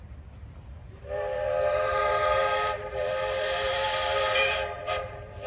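Steam locomotive whistle, on the 4-6-2 Pacific-type locomotive #5, blowing a chord of several steady tones, starting about one and a half seconds in. The blast dips briefly twice and is still sounding at the end, with a short burst of hiss partway through.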